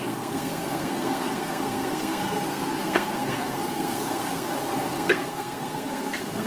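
Steady sizzling and hiss from a hot, steaming wok, with a few sharp metal clinks of the ladle as sauce is spooned over the crab.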